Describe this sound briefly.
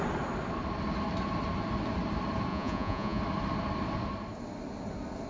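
Steady cabin noise of an Airbus A340-600 in flight on descent: a continuous low rumble of engines and airflow heard inside the cabin.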